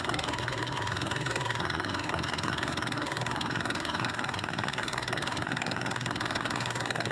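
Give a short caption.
Single-cylinder Kubota ZT155 diesel engine of a two-wheel walking tractor running steadily under load, hauling a loaded trailer through deep mud, with a knocking diesel chug.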